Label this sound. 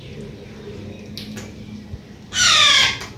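parrot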